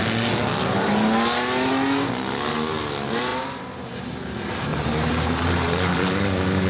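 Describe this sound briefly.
Demolition derby cars' engines revving up and down, several at once, their pitch rising and falling.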